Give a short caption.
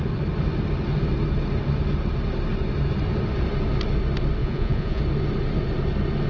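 Steady low rumble of a car driving, heard inside the cabin, with a few scattered small clicks.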